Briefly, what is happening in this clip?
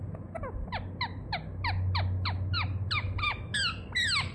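Indian ringneck parakeet (rose-ringed parakeet) calling: a few loud, separate screeches.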